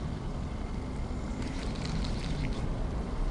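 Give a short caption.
Steady low rumble of wind buffeting the microphone aboard a small open skiff.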